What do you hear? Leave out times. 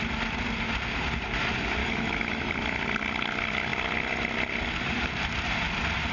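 A vehicle engine running steadily under continuous traffic and road noise.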